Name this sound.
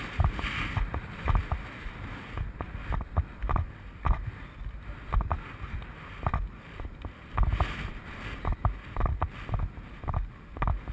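horse hooves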